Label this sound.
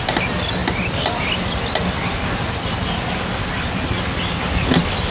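fishing reel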